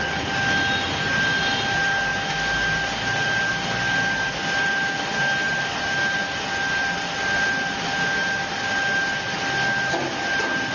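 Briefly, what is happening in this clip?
BJF115WX semi-automatic edge banding machine running: a steady mechanical hum with a steady high whine.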